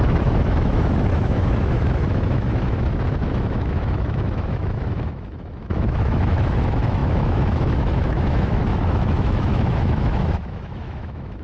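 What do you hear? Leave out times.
Camouflaged Ford Bronco prototype driving, heard as a loud, steady rumble of engine and road noise.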